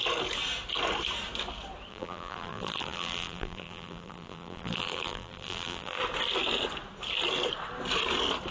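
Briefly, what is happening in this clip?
Cow being milked by hand.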